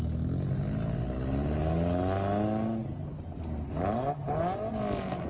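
Lowered Chevrolet Colorado pickup's engine revving as the truck pulls away: the pitch climbs for about three seconds, drops, then rises and falls in a few quicker revs.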